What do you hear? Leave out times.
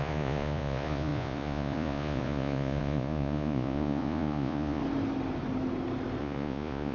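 Twin Mercury outboards on a Donzi center-console boat running at speed past the camera, with the rush of spray and wake.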